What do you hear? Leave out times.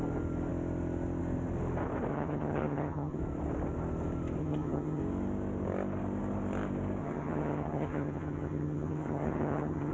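ATV engine running steadily while riding, its pitch shifting a few times with the throttle, with scattered knocks and rattles from the machine over the trail.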